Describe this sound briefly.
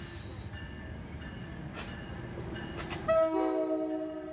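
Diesel commuter train pulling into a station, its engine and wheels rumbling.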